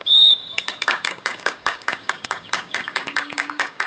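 One short blast of a referee's whistle, followed by a few people clapping steadily, about five or six claps a second, until near the end.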